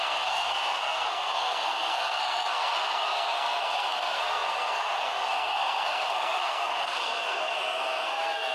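Steady din of a huge stadium crowd, with thin high whistling tones over it.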